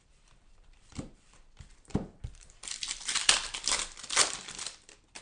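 Foil wrapper of a trading-card pack being torn open and crinkled by hand: a few sharp crackles at first, then a denser run of crinkling about halfway through.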